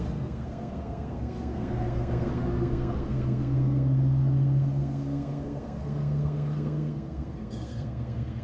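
An engine running steadily in the background, a low hum that swells louder around the middle and then eases.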